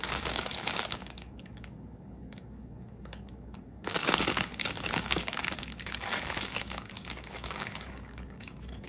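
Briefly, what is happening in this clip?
Thin plastic bread wrapper crinkling as it is handled and turned over.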